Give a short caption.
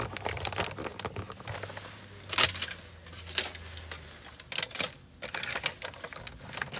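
Foil-faced duct insulation crinkling and rustling as it is handled and pressed around a duct, with irregular clicks and taps, a few of them sharper.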